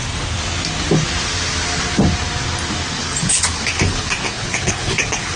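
A goat's hooves knocking a few times on a wooden slatted floor over a steady background hum, with light rapid clicks in the second half.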